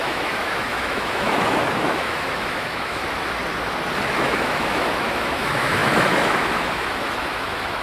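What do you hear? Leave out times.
Small sea waves lapping and washing up onto a sandy shore, a steady wash of surf that swells with each break.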